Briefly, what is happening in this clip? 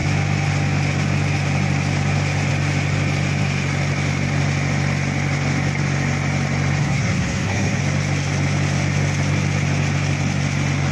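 Mahindra 415 DI tractor's four-cylinder diesel engine running steadily under load, driving a rotary tiller (rotavator) through its PTO shaft as the blades churn wet soil.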